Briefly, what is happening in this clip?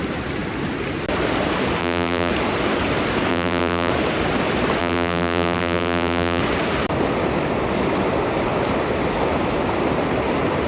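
Shallow creek rushing over rocks in a steady rush of water.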